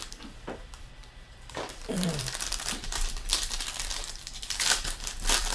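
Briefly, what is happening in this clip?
Foil trading-card pack wrappers crinkling and tearing as they are pulled open by hand.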